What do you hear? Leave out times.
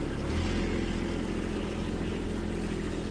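Kubota BX compact tractor's three-cylinder diesel engine running steadily at close range, heard from the operator's seat.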